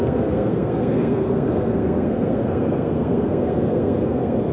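Jet airliner in flight heard from inside the cabin: a steady, low, even rush of engine and airflow noise.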